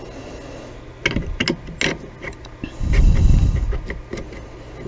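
Steel bolt of a Marlin lever-action rifle being handled and slid into the receiver: a few light metal clicks, then a brief sliding scrape about three seconds in.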